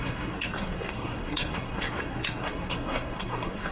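Close-miked chewing of a mouthful of stir-fried sundae and gopchang: irregular wet clicks and smacks from the mouth, about two or three a second.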